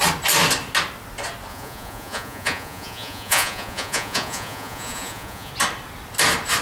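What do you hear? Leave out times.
Irregular knocks and clanks of the grill cart's metal side panels and frame being handled and fitted together, with several louder knocks scattered among lighter clicks.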